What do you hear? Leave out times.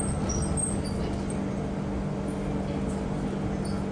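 A moving tram heard from inside the passenger cabin.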